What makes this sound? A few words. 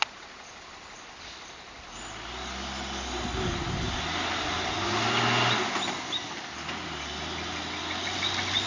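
truck engine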